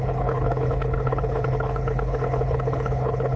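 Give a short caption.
Battle tank's engine and running gear, heard loud and close from a camera mounted on the turret, running with a steady mechanical drone.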